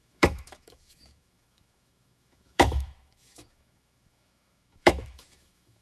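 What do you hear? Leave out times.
An axe chopping into a tree trunk.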